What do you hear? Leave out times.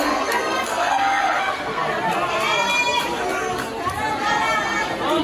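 Crowd chatter: many people talking over one another at once, at a steady level throughout.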